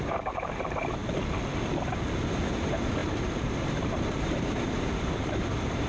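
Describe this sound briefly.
Steady rushing of air around a K13 glider's cockpit canopy in flight, with wind buffeting the microphone.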